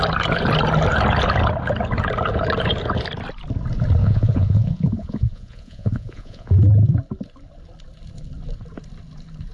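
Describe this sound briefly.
Water sloshing and gurgling on an underwater camera's microphone, with a few sharp knocks.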